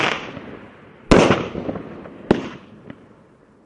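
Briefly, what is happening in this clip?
A 1.2-inch, 25-shot fireworks cake firing shot after shot.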